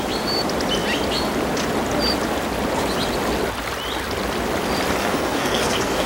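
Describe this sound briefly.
Mountain stream rushing steadily over boulders, with short, high bird chirps now and then.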